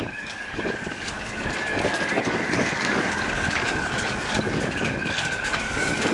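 Small outboard motor on a sailboat's stern running steadily with a constant whine, mixed with wind rumbling and crackling on the microphone.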